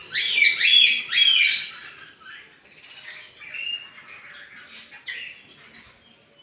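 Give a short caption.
Caged finches chirping.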